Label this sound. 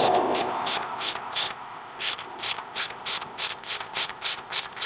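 ratchet wrench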